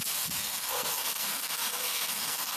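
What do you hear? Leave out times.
Guinea pigs munching and tearing at a pile of pulled garden weeds and grass, a steady crackly chewing and rustling.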